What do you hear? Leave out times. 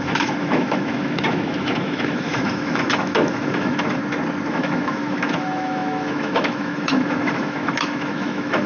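Heavy hailstorm: a steady rush of falling hail and rain, with sharp irregular clicks and knocks of hailstones striking hard surfaces, several of them loud. A steady low hum runs underneath.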